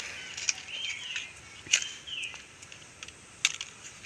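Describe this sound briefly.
A bird calling over and over in short rising-and-falling chirps.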